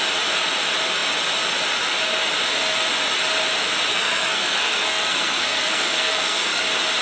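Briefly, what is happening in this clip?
Jet turbine engine running steadily: an even rush with a constant whine that does not change.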